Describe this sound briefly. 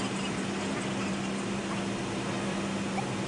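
Steady drone of an ATR 42-500's twin turboprop engines and propellers heard inside the flight deck on approach: a strong, even low hum over a constant rush of airflow.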